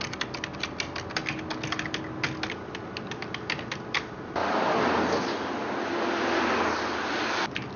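Fast typing on a computer keyboard, a quick run of key clicks for about five seconds. It gives way to a steady rushing noise for about three seconds, with a few more key clicks near the end.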